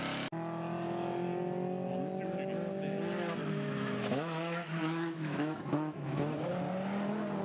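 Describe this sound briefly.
Off-road race truck engine revving hard, its pitch rising and falling as the truck accelerates and jumps over the dirt track.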